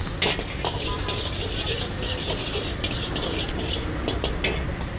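Chopped garlic frying in hot oil in a large wok, sizzling steadily as a steel ladle stirs it, with a few sharp clicks and scrapes of the ladle against the wok.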